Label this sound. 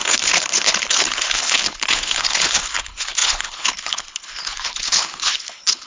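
plastic packet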